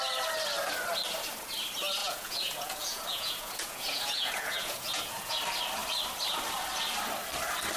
Largu, 01.Nov.2008 - 7:30am